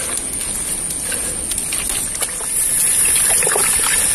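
Small splashes, drips and squelches of hands working in shallow muddy water, in scattered short strokes that grow a little busier after about three seconds. A steady high-pitched drone runs behind them.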